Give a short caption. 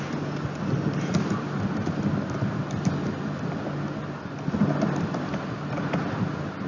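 Steady background hiss with a low hum, with scattered faint clicks of keyboard keys being typed.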